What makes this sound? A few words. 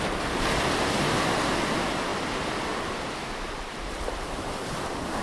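ocean waves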